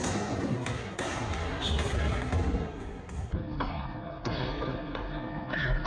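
Skateboard wheels rolling on a smooth concrete floor with a steady low rumble, broken by several sharp clacks of the board as the skater pops up onto a ledge and rides along it. Near the end comes a clattering knock as he falls and the board hits the ledge.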